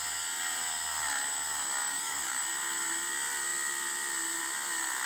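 Dremel rotary tool running at a steady high speed with a steady high whine, its wire brush scrubbing old grease off a small metal sewing machine part.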